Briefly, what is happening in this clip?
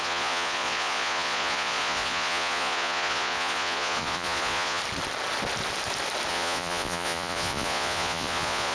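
Heavy rain falling on pavement and foliage, a steady even hiss.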